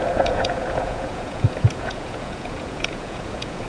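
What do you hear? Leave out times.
Underwater ambience picked up by a camera in its waterproof housing.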